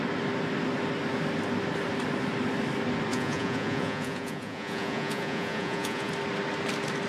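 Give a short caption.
Steady electric hum and running noise inside the leading panoramic car of an MOB Golden Pass electric train as it rolls slowly through a station, with a few faint clicks and knocks.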